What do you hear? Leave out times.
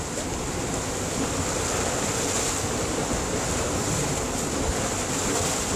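Sea waves surging and breaking against a rocky shore: a continuous rush of surf that swells and ebbs, with a couple of sharper splashes.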